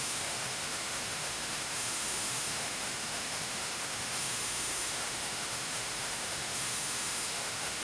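Steady hiss of the camera microphone's own noise in still woodland, with a faint high hiss that swells briefly about every two and a half seconds.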